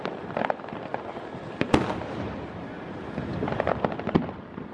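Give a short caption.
Aerial fireworks shells launching and bursting.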